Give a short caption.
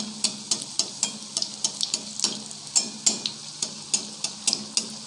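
Battered brinjal slice deep-frying in hot oil in a steel wok: a steady sizzle with frequent sharp crackles and pops, as a metal spatula ladles the oil up over it.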